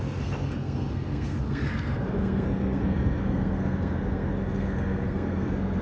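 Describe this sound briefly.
Steady low boat-engine drone over wind and water noise.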